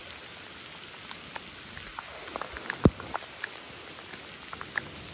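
Scattered sharp snaps and crackles as a clump of termite mushrooms is pulled from the ground, stems breaking and dry leaf litter crackling under the hands, the loudest snap about two and a half seconds in, over a steady background hiss.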